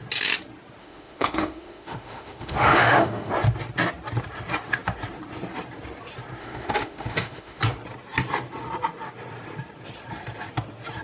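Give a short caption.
A cardboard retail box being handled and opened: irregular scraping and rubbing of cardboard, a utility knife slicing through the tape seal, and several sharp snaps and clicks as the flaps are pulled open.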